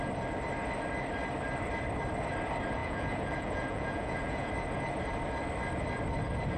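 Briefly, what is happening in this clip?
Two diesel-electric locomotives, led by an EMD GT46C with its turbocharged EMD 710 two-stroke diesel, running along the track toward the listener.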